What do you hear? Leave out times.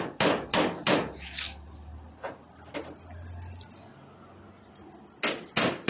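Impact gun running the crankshaft pulley bolt into a Toyota 2TR engine.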